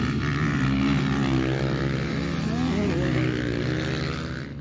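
Several motocross dirt bikes accelerating past at close range, their engines revving hard, the pitch rising and falling as they shift. The sound eases off a little near the end as they pull away.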